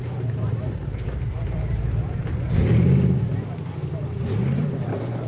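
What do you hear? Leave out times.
Off-road buggy engine revving in repeated bursts as it climbs a rocky hill, the pitch rising and falling with each blip of throttle.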